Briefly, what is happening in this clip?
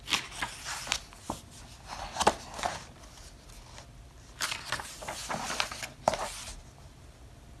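Pages of a paperback coloring book being turned by hand: a series of short papery swishes and rustles at irregular intervals as the sheets are lifted and laid flat.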